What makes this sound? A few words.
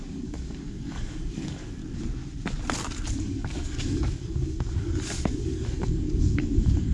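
footsteps, wind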